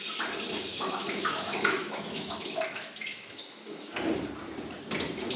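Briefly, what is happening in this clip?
Water running through a hose connected to a valve on the heating pipework, with knocks and clatter of the fittings being handled.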